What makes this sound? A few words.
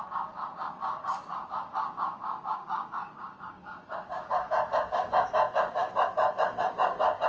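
model train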